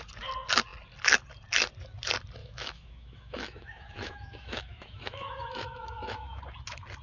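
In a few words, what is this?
chewing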